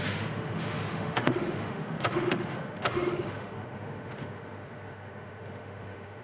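15 hp dinghy outboard motor being pull-started: three quick yanks on the starter cord about a second apart, each a short rasp of the engine turning over without catching.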